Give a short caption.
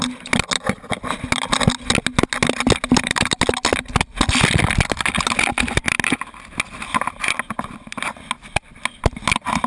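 Fast, irregular knocking and rattling from a GoPro HERO2 strapped to a running dog, the camera jostling against its mount and the dog's body with every stride.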